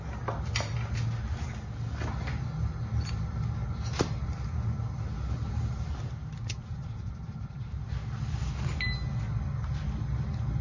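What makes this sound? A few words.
wiring work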